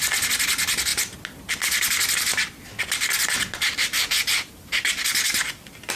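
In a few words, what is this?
sandpaper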